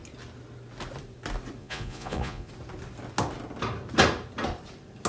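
A few light clicks and knocks of a lidded glass bowl being handled and set aside, getting louder and more frequent in the second half.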